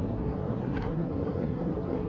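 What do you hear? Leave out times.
Steady in-flight cabin noise of an Airbus A320-214, heard from a window seat: the rush of air past the fuselage and the drone of its CFM56 engines, with a steady low hum beneath and no change in level.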